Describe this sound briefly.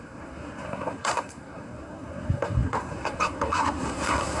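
Scissors snipping through a clear plastic blister tray, with the plastic crackling as it is handled: many irregular sharp clicks and snips, with a couple of dull bumps.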